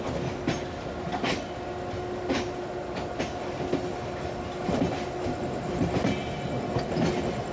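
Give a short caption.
Express train wheels rolling over the points and rail joints of a yard.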